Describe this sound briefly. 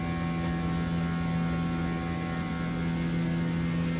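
Airbus A321 jet engines at takeoff and climb power, heard from inside the passenger cabin: a loud, steady drone with a deep hum and several steady whining tones.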